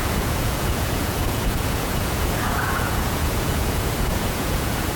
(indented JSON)
{
  "title": "Coronel Segui, Provincia de Buenos Aires, Argentina - Dawn 1",
  "date": "2021-08-23 05:28:00",
  "description": "Awakening of the dawn, some birds, faraway foxes, mud birds",
  "latitude": "-34.88",
  "longitude": "-60.43",
  "altitude": "58",
  "timezone": "America/Argentina/Buenos_Aires"
}